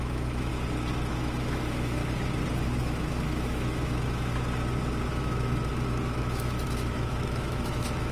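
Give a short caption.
Diesel engine of a Doosan DH55 mini excavator running steadily under load as the machine pushes down on its boom and bucket to raise its tracks onto a truck bed, with a few light knocks.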